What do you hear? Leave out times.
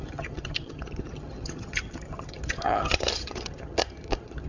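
Close-miked biting and chewing on a piece of crab in spicy sauce.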